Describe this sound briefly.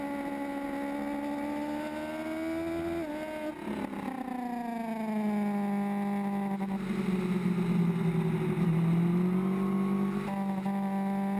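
Kawasaki ZX-10R's inline-four engine heard from on board at track speed.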